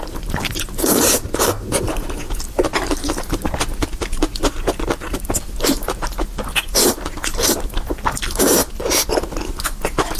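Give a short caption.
Close-miked mouth sounds of a person eating black bean sauce noodles: wet slurps and chewing with many small irregular clicks and smacks.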